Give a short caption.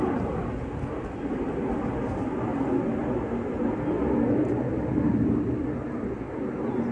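Aircraft flying high overhead.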